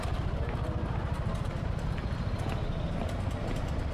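City street ambience: a steady low rumble that pulses quickly, with scattered light clicks over it.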